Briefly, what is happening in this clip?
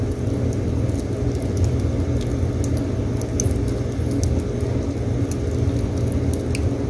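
Firewood burning in a wood stove, crackling with irregular sharp pops and ticks over a steady low rumble.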